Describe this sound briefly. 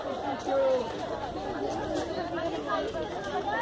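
A crowd of people chattering: many voices talking at once and overlapping, steady throughout.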